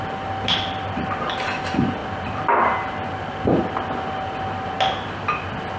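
A metal spoon clinking against a glass jar and tapping on metal pie tins as fruit mince is scooped out and spooned into pastry cases: about half a dozen separate clinks and knocks, the loudest about two and a half seconds in, over a faint steady hum.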